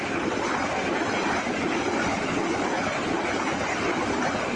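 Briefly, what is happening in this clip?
Argo Bromo Anggrek express train passing through at speed.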